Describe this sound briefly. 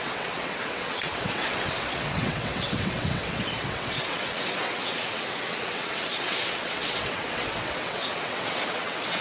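Steady high-pitched buzzing chorus of summer insects. Scattered light clicks and a brief rustle of plants occur.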